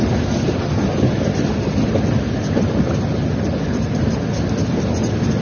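Old jeep's engine and body heard from inside the cabin, running steadily while driving over a rough, rocky track: a loud, unbroken low rumble.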